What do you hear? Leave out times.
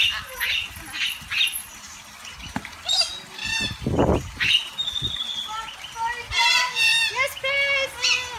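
Dingoes whining and yelping in many short, high cries that drop in pitch, waiting to be fed.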